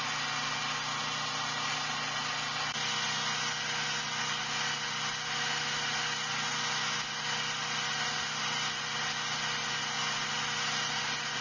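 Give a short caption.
Belt grinder running steadily while a steel knife blade forged from an Allen wrench is ground against its abrasive belt.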